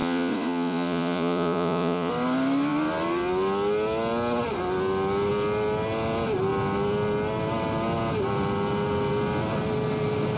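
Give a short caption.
Suzuki GSX-R750 inline-four engine heard onboard at speed on a race track.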